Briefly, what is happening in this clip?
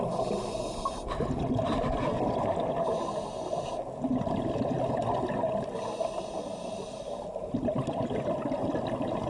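Scuba diver breathing through a regulator underwater.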